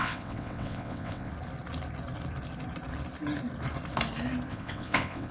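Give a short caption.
A spoon clinking a few times against the pan and bowl as fresh cream is spooned into a chicken curry, over a steady low background noise.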